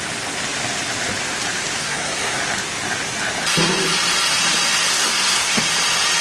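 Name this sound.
steam locomotive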